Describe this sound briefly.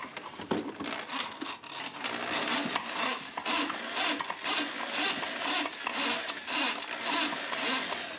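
Electric drain-cleaning machine running its cable into a kitchen sink drain line clogged with grease.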